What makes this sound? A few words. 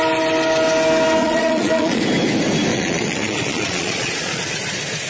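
train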